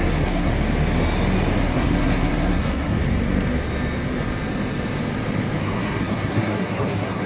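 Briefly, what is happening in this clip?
Light propeller aircraft's engine heard from inside the cockpit on the landing approach.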